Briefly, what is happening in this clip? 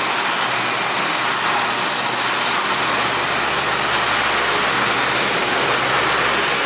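Lockheed C-130 Hercules' four Allison T56 turboprop engines running at low taxiing power: a steady propeller drone with a constant high turbine whine.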